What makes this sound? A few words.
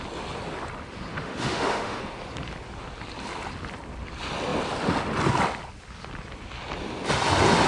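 ocean waves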